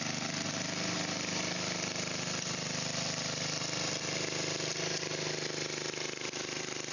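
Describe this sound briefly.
Noma 5-23 snowblower's Tecumseh 5 HP engine running steadily under load as the machine throws snow.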